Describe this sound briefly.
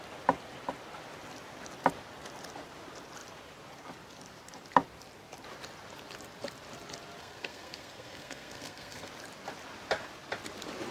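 Hands rubbing thick, wet masala paste into a whole raw goat carcass: wet squelching and smearing, with scattered sharp slaps of hand on meat.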